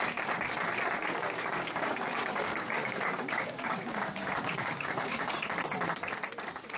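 Audience applauding, a dense clatter of many hands clapping that dies away near the end.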